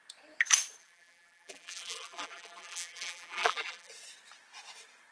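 A sharp click about a second in, then a few seconds of irregular rustling and scraping: small items and packaging being handled by hand.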